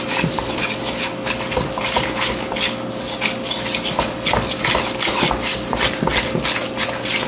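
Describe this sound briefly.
Wire whisk stirring flour and water in a stainless steel mixing bowl, clicking and scraping against the metal as it works the mix into a thick batter.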